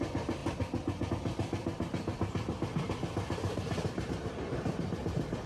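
Passenger train's wheels clattering fast and evenly over the rails, several beats a second, as the train runs at high speed. Wind rushes over the microphone throughout.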